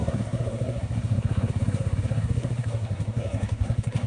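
ATV engine idling steadily, with a fast, even pulse.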